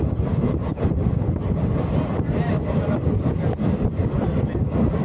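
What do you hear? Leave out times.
DEMU (diesel multiple unit) passenger train running along the track, heard from on board: a loud, steady rumble of wheels on rails with many small rattling clicks.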